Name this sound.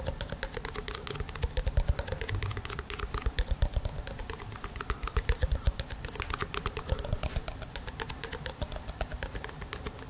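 tin tapping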